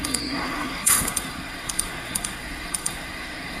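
Computer mouse clicks: one sharp click about a second in, then a few faint clicks, over quiet room tone.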